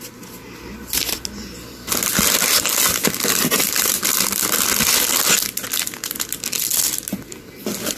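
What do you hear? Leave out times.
Clear cellophane bags of wax melts crinkling as they are handled.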